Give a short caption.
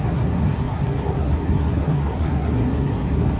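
A ship's engines and machinery droning steadily, heard on deck: an even low hum with a few steady tones and no change in speed.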